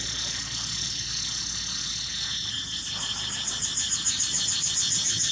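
Insects calling with a steady high hiss. About two and a half seconds in, a louder, rapidly pulsing insect call joins, at about seven pulses a second.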